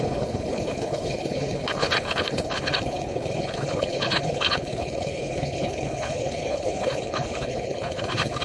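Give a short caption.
Suzuki DR350 single-cylinder four-stroke engine running at low revs while the bike crawls along a rough trail, with scattered sharp clicks and knocks throughout.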